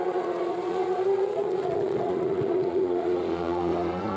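Several litre-class racing superbike engines at high revs at once, their pitches drifting up and down as the bikes ride the circuit.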